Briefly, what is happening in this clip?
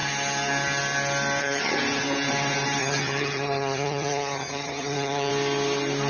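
3018 desktop CNC router carving with a V-shaped bit. The spindle motor gives a steady hum, and the stepper motors whir as the gantry moves, their tones shifting with each move.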